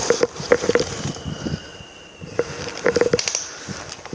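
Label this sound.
footsteps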